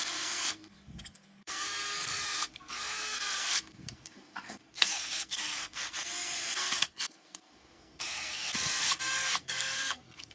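Cordless drill driving screws into a wooden frame in several short runs. The motor whine rises as each run starts and drops as it stops, with brief pauses between.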